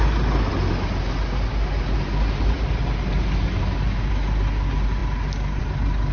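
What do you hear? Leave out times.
Allis-Chalmers 6080 tractor's 93 hp diesel engine running steadily as the tractor is driven slowly.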